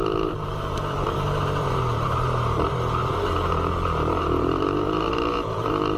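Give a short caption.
Dirt bike engine running as the bike rides a dirt trail, its pitch rising and falling again and again as it accelerates and shifts, with wind and wheel noise underneath.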